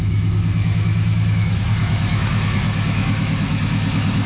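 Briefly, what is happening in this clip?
V8 engine idling steadily just after a cold start, with a loud, even, low exhaust hum.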